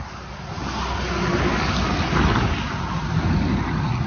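Strong wind buffeting the microphone: a low rumble with a hiss over it, dipping briefly at the start and then running on unevenly.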